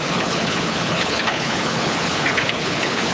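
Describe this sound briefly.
Machinery of a waste shredder plant running: a steady, dense rushing noise with a faint low hum underneath and many small scattered rattles and ticks.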